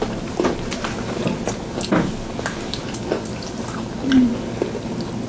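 Children biting and chewing pieces of peanut butter Twix bar, with scattered small crunching clicks from the biscuit layer, the sharpest about one and a half seconds in.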